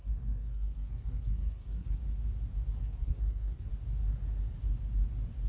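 A steady, high-pitched, finely pulsing trill runs throughout over a low background rumble. No distinct handling clicks stand out.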